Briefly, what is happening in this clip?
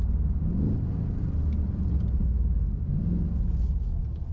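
Walkinshaw-tuned LS3 6.2-litre V8 with Walkinshaw headers and exhaust, heard from inside the cabin under hard acceleration, its revs climbing again and again as it pulls through the gears.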